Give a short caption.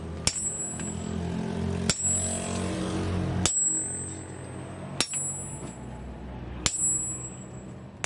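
Blacksmith's hammer striking a glowing steel bar on the anvil.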